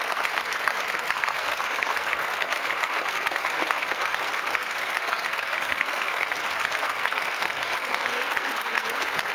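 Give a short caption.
Large audience applauding steadily and loudly throughout.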